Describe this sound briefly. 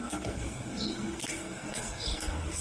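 Metal spoon stirring and scooping in a plastic cup of halo-halo, giving scattered light clinks and scrapes.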